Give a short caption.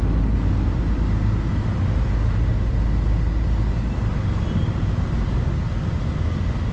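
Steady low rumble of street traffic, with a faint steady high tone above it.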